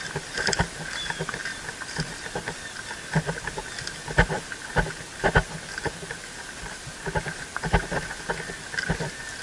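Irregular knocks and rattles of a heavy helmet-mounted camera jostling on a rider's helmet as a horse walks over a stubble field, with soft steps and rustling in between.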